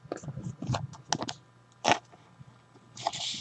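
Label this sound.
trading card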